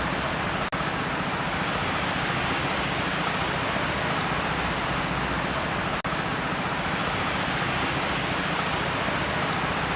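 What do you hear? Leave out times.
Steady rushing ambient noise, even and continuous.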